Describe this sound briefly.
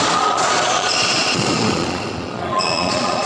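Badminton doubles rally: rackets hitting the shuttlecock again and again, with players' feet thudding on the court. Spectators' voices run underneath.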